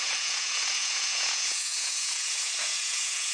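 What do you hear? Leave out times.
Battery-powered plastic toy train running on its track, its small motor whirring steadily with the wheels rattling over the plastic rails; the whir changes in tone several times and there are a few light clicks and knocks.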